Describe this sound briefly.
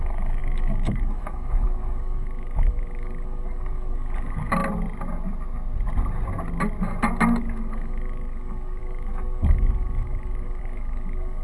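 Steady low rumble and hiss aboard a small fishing boat.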